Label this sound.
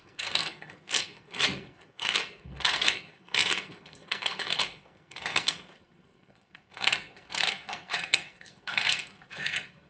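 clay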